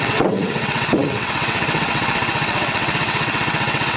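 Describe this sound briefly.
Woodland Mills HM130 Max portable bandsaw mill running steadily at a constant speed as its blade is pushed through an oak log, cutting a slab.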